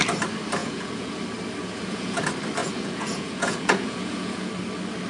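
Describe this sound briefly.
An engine idling steadily, with sharp knocks in irregular runs from work at the base of the trunk.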